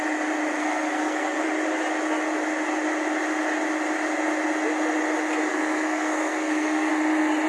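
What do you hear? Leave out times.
JCB crawler excavator's diesel engine running steadily under load as it digs and swings soil into a tipper truck, a constant drone that wavers slightly in pitch.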